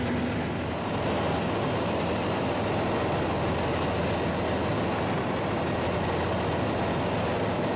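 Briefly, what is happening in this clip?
Light aircraft's engine and propeller running steadily, heard inside the cockpit in cruise flight.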